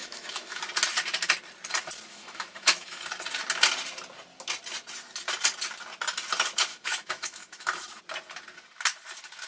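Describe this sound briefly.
Funko Pop cardboard window boxes and their clear plastic inserts being handled as the vinyl figures are packed back in: irregular clicking, crinkling and scraping of plastic and cardboard.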